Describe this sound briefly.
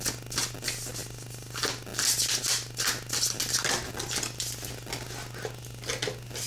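Tarot cards being shuffled and handled: irregular soft clicks and snaps of the cards, over a steady low hum.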